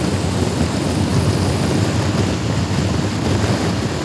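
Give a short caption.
Steady rush of wind on the microphone of a Honda Forza scooter riding at speed, with the scooter's engine running underneath.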